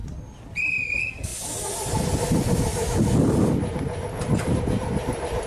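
Train Jaune narrow-gauge electric train: a brief high tone about a second in, then a loud hiss of air lasting about two seconds, then a steady rumble and hum as the train stands at the platform.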